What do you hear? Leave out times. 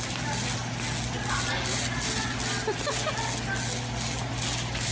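Warehouse-store ambience: a steady low hum with faint, distant voices, and light clicks and rattles from a wire shopping cart being pushed across the concrete floor.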